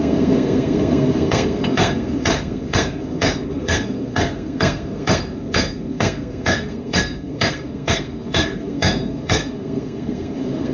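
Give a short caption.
Blacksmith's hand hammer striking red-hot steel on an anvil to straighten a tomahawk head.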